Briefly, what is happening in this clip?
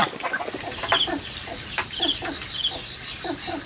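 A steady high-pitched insect drone.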